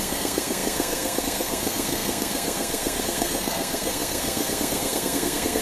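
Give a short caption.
Car engine idling with an even, steady pulse, heard from inside the cabin of a car stopped in traffic.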